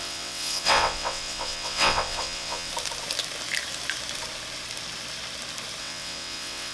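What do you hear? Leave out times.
Onions and shrimp sizzling steadily in a nonstick frying pan as eggs are cracked into it, with a few sharp knocks from the eggs being cracked.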